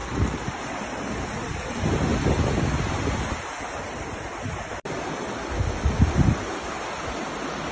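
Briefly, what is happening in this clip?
Floodwater rushing through a breach in an earthen embankment, a steady loud rush of water, with gusts of wind buffeting the microphone.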